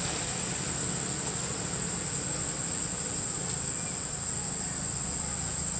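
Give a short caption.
Insects droning steadily at one high pitch, an unbroken forest insect chorus, over a low steady rumble.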